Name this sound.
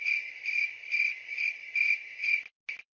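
cricket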